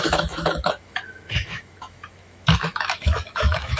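Computer keyboard being typed on: quick runs of keystrokes with a pause of about a second in the middle.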